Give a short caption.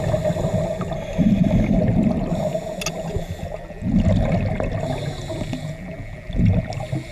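Scuba diver breathing underwater through a regulator.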